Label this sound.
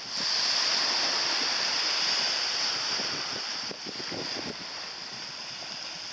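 wind and water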